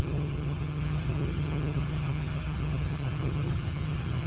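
Outdoor background noise: a steady low rumble with a faint hiss above it.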